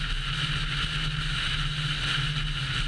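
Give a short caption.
A car cruising at a steady speed: an even drone of engine and road noise with wind rush on the camera's microphone, holding level without revving or shifting.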